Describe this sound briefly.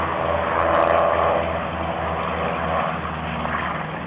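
Twin radial piston engines of C-47/DC-3 transport aircraft running at take-off power with a propeller drone.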